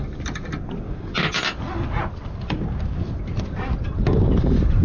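Sharp metallic clinks as the safety clip is unhooked from the anchor chain at the bow, a cluster of them about one and a half seconds in. A low rumble runs underneath and grows louder near the end.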